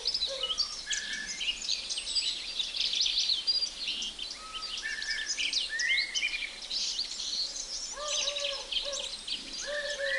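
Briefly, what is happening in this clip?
Several songbirds singing at once: a steady, overlapping mix of quick high chirps and trills, with lower whistled notes now and then, over faint outdoor background noise.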